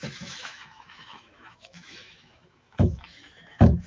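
Decoupage paper being rubbed and smoothed down by hand, a soft rustling hiss. Near the end come two short, loud bursts of noise, under a second apart.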